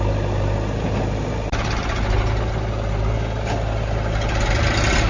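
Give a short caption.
Diesel engines of a JCB 3DX backhoe loader and a Massey Ferguson tractor running with a steady low hum as the backhoe loads soil.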